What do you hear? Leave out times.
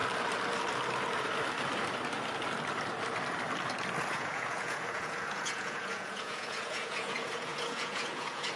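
Model railway diesel locomotive running on the track.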